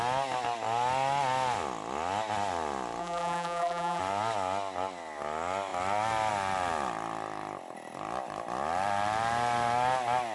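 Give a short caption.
Large two-stroke chainsaw ripping lengthwise along a matoa log, the engine running hard under load.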